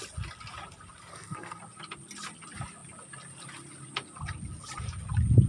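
Water lapping and trickling against a bamboo raft, with scattered small clicks of handling. A louder low rumble swells near the end.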